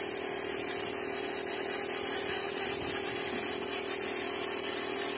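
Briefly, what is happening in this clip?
A motor running steadily, a constant hum with a strong high hiss over it.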